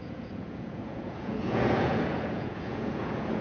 대한민국 서울특별시 서초구 서초3동 741-2 - Seoul Arts Center, Construction Yard
Seoul Arts Center, Construction Yard, students practising traditional percussion.
국립국악원 야외 공사장, 사물놀이 연습